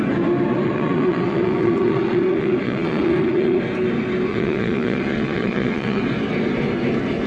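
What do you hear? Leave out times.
Lionel O gauge freight cars rolling past close by on three-rail track: a steady rumble and clatter of wheels on rail.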